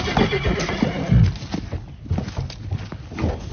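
Pigs squealing and grunting: a thin high squeal in the first second, with irregular knocks and thumps through the rest.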